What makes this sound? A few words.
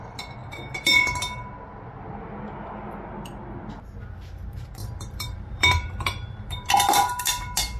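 spoon on glass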